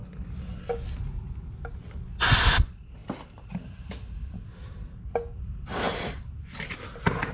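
Three short hisses of compressed air blown into a 6R80 automatic transmission to air-check a clutch, the first and loudest about two and a half seconds in. Scattered knocks and clunks come from the clutch piston applying and the aluminium case being handled.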